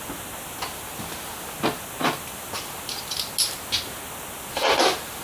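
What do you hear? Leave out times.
Scattered light clicks and taps of a motorcycle's plastic fairing panels being pressed into place and fastened by hand.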